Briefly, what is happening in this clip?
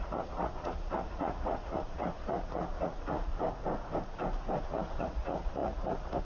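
GWR 4300 class 2-6-0 steam locomotive working a goods train, its chimney exhaust beating in a steady, even rhythm with a hiss of steam.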